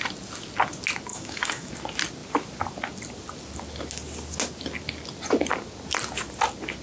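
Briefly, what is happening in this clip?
Close-miked chewing of chocolate ice cream cake with crisp wafer layers, with many sharp crunches scattered throughout.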